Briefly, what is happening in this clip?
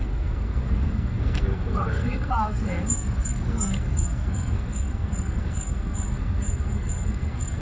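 Car cabin noise while driving slowly: a steady low rumble of the engine and tyres on the road, heard from inside the car.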